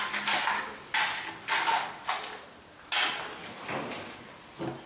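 A matchbox being handled and a match struck against its side several times, about half a second apart; the last stroke, about three seconds in, is the loudest, as the match flares alight.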